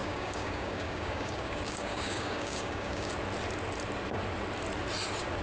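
Fingers mixing and squeezing rice with mutton curry on a plate, making faint wet squishing sounds, with one sharp click a little past halfway.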